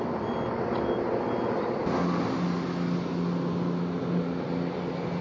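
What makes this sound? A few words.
diesel train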